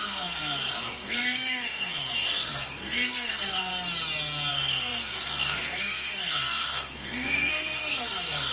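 Dremel rotary tool with a diamond cutting wheel sawing lengthwise down a wooden chopstick. Its whine rises and falls in pitch several times, over a gritty cutting hiss.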